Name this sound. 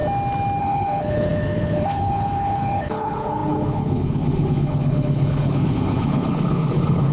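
level crossing alarm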